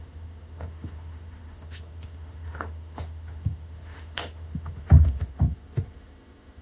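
A wooden pencil being crushed under a leather boot on a hard floor: scattered small clicks and creaks, then a cluster of louder cracks about four and a half seconds in as the wood splinters. A faint low hum runs underneath.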